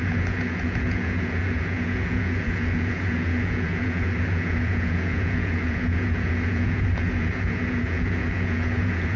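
A steady machine hum with an even hiss over it, and one sharp click near the end.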